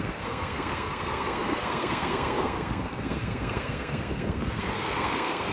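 Small sea waves washing onto a sandy beach: a steady rush of surf that swells about half a second in and eases off near five seconds, with wind rumbling on the microphone.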